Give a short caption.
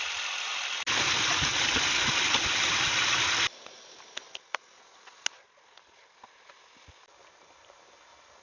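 Tap water running from a kitchen faucet into a bowl of raw beef short ribs as they are rinsed by hand.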